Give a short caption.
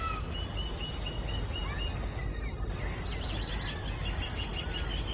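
Small birds chirping in quick runs of short, arched, high notes over a steady low rumble.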